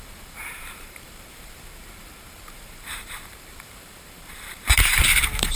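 Handling noise as a caught bass is unhooked and held: a loud burst of rustling and several sharp knocks close to the microphone, starting about five seconds in, after a few quiet seconds.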